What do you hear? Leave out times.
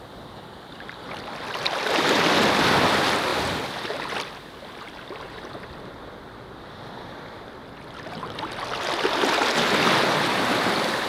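Gentle surf washing onto a sandy beach.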